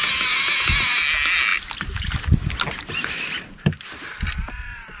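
Fishing boat on the water: a steady hiss for nearly two seconds that cuts off suddenly, then scattered knocks and low thumps around the deck and hull, with a brief arching whistle-like tone near the end.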